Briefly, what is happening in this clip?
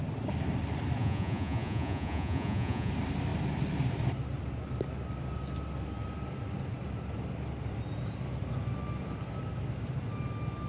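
Truck engines idling in a stopped queue of traffic, a steady low hum.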